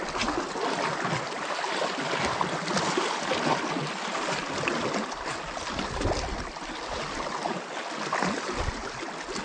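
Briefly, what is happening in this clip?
Small sea waves lapping and sloshing against the rocks at the water's edge, an irregular watery splashing and trickling.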